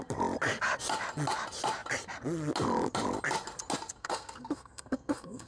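An irregular run of sharp clicks and knocks, a few to the second, with a few short vocal sounds among them.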